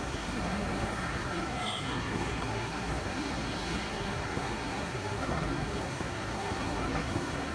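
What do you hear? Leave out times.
Zhongtai ZTM-D film slitter rewinder running: a steady, even mechanical noise from its rollers and rewind shafts, with faint steady tones above it.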